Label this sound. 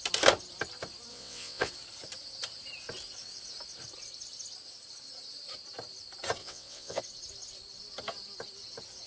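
wood strikes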